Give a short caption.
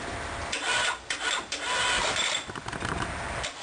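A heavy log being handled on a sawmill bed: repeated knocks and scrapes of wood against the steel bed rails.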